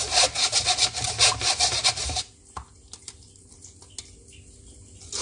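Wire whisk scraping lumpy batter through a fine metal mesh sieve, a quick, repeated rasping that stops about two seconds in. After a quiet stretch with a few light taps, the whisk stirs briefly in the bowl near the end.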